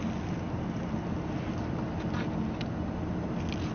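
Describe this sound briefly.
Steady wind rush on the microphone over the low, steady hum of an idling vehicle engine.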